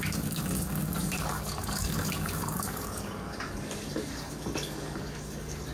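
Kitchen tap running onto a skinned squirrel held under the stream in a stainless steel sink, with irregular small splashes as the hands turn and rub the meat. A low steady hum sits under it.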